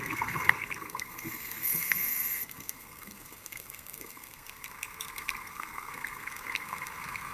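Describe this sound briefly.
Scuba regulator breathing heard underwater.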